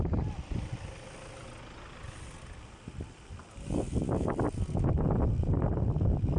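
Irregular low rumble of a gravel bike being ridden over a rough dirt track, with wind buffeting the microphone; it eases off after about a second and comes back louder at about three and a half seconds in.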